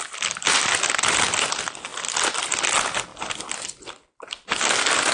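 Clear plastic bag crinkling as hands pull it off a cardboard box, in irregular bursts that pause briefly about three and a half seconds in and start again.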